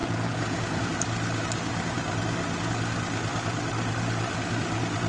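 Boat engine running steadily, a low even hum that holds level throughout.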